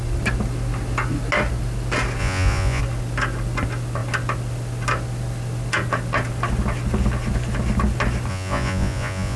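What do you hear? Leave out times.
Case fan screws being driven with a hand screwdriver into a fan's plastic frame: small irregular clicks and ticks, with a couple of sharper taps, over a steady low hum.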